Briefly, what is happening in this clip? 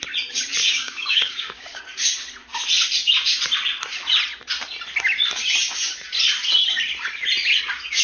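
Several budgerigars chattering and warbling without pause, a dense mix of short chirps and squawks.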